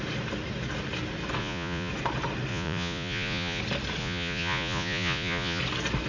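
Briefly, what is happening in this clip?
Kitchen faucet running into the sink while small red potatoes are rinsed and rubbed by hand under the stream.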